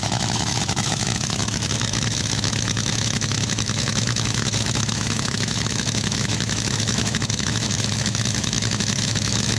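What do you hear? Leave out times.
Top Fuel dragster's supercharged nitromethane V8 idling on the starting line, a loud, steady, even note that holds without revving.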